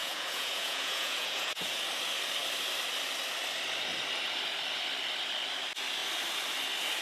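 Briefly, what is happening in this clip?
Muttus M12X high-speed hair dryer blowing, a steady hiss of air.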